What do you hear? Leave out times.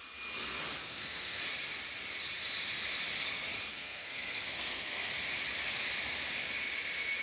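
Shinkansen bullet train passing through the station without stopping.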